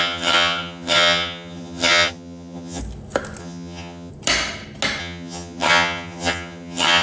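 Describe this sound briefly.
Knife chopping food on a cutting board.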